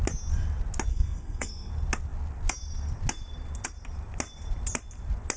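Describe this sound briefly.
Cold Steel Latin machete chopping a dry branch.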